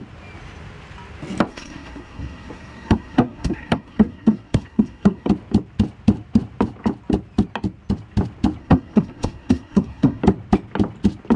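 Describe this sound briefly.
Wooden pestle pounding fresh chilies and garlic in a wooden mortar.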